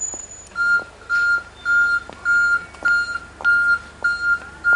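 A vehicle's reversing alarm beeping: a steady single-pitch beep repeating about every half second, eight beeps starting about a second in. A brief high-pitched tone sounds at the very start.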